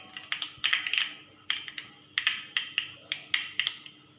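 Black mustard seeds popping in hot coconut oil in an aluminium kadai: irregular sharp pops, about four a second, over a light sizzle. This is the crackle of tempering, the sign that the oil is hot enough and the seeds are bursting open.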